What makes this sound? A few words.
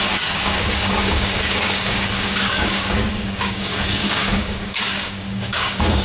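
stir-frying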